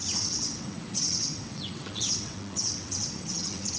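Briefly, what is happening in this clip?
Small birds chirping in short, high bursts.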